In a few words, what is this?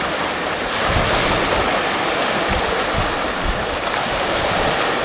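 sea waves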